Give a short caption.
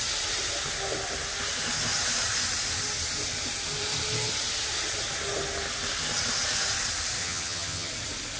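White Shinkansen-style model electric train running on its oval track: a steady hissing whir from its motor and wheels on the rails.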